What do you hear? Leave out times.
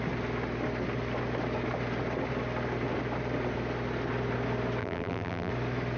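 Yanmar US300D compact tractor's diesel engine running steadily under load while its rear rotary tiller churns dry soil, with scattered small knocks from the tiller.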